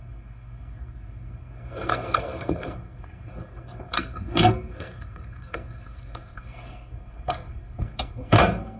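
Hands working at a blind-hem sewing machine and its cloth: a rustle about one and a half seconds in, then a few sharp clicks and knocks of the machine's parts, the loudest near the end, over a low steady hum.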